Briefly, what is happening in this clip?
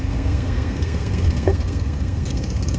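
Cleaver chopping roast meat on a wooden chopping block.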